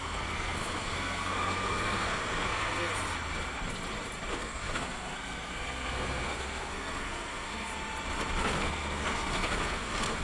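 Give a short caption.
Engine and road noise inside a moving minibus cabin as it drives through city traffic, with indistinct voices and occasional knocks.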